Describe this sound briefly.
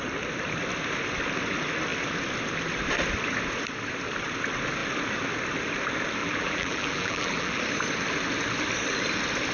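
Shallow stream running steadily over stones. A few brief clicks sound over it.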